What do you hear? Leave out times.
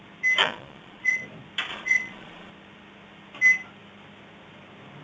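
Keypad of a kitchen appliance beeping as buttons are pressed: five short high beeps.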